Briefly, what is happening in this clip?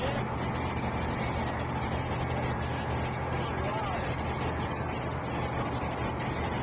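A steady, loud motor rumble with a rushing noise over it and indistinct voices underneath.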